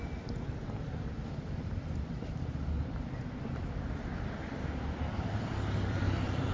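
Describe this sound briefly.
City street traffic.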